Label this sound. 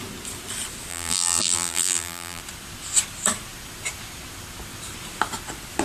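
plastic wrap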